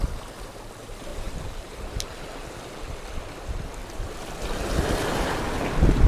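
Small waves washing over shore rocks, swelling into a louder hissing wash about four and a half seconds in. Wind buffets the microphone with a low rumble near the end.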